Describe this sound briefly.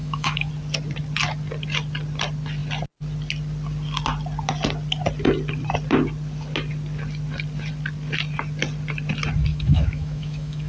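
Close-miked chewing of soft marshmallow sticks, heard as wet, sticky mouth clicks and smacks at irregular intervals, over a steady low hum. The sound drops out briefly a few times.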